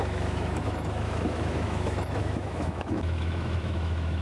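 Vehicle engine running low and steady as it creeps down a steep, rough dirt track, heard from on board; its pitch steps about three seconds in.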